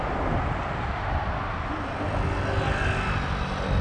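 Steady city street ambience: the even noise of passing traffic.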